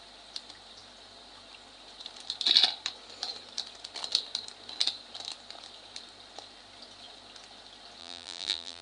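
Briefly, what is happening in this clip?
Plastic packet crinkling as it is handled, turned over and squeezed.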